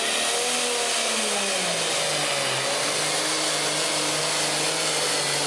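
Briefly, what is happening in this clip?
Ford 9000 tractor's diesel engine at full throttle under heavy load, pulling a weighted sled.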